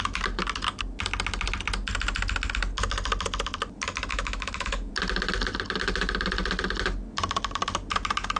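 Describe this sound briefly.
Typing on a Keychron V1, a 75% ABS plastic tray-mount keyboard, fitted with tactile Green Jacket switches and no silicone dampener: a fast, steady run of key clacks.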